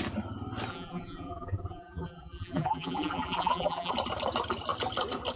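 Water poured from a plastic jug into a cup, a continuous splashing pour that starts about halfway through, after a few light clicks.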